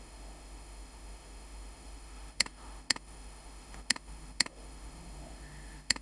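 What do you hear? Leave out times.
Computer mouse clicking: about twenty sharp single clicks at uneven intervals.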